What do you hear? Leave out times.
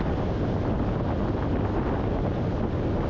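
Wind buffeting an action camera's microphone on a moving motorcycle, a steady rushing noise over the motorcycle's engine and road noise.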